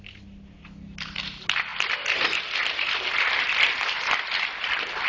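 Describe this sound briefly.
Audience applauding: a few scattered claps.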